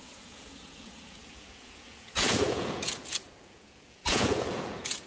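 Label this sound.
shotgun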